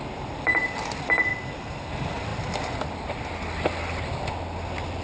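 Two short, high-pitched beeps about two-thirds of a second apart, standing out over a steady background hiss.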